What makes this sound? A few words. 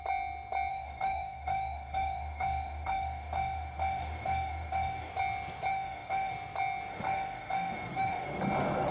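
railway crossing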